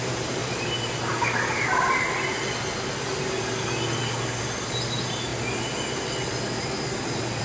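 Indoor greenhouse ambience: a steady low mechanical hum, like ventilation or air-handling equipment, with faint short chirps scattered over it, most of them between a half and one and a half seconds in.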